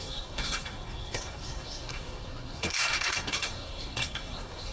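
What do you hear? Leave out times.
Small birds chirping now and then over a steady low background rumble, with scattered clinks and knocks from a metal paint can and an aluminium stepladder being handled.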